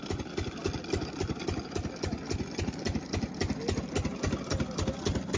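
12 HP Lister-type single-cylinder diesel engine of an irrigation water pump set running steadily, with an even beat of several firing strokes a second.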